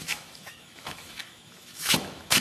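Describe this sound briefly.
Chinese cleaver chopping red scallions on a thick round wooden chopping block: a run of sharp knocks of the blade striking the wood, uneven in pace.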